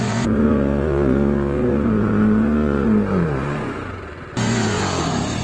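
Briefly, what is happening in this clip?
Motorcycle engine revved hard through loose sand.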